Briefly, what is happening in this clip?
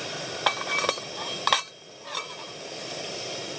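Gas camping stove burner hissing steadily under a pot of simmering hotpot broth.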